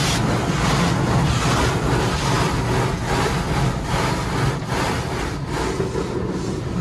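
Water and foam spraying onto a car's windshield and body in an automatic tunnel car wash, heard from inside the cabin: a steady rushing spray over a low machinery hum, with irregular swells as the spray sweeps across the glass.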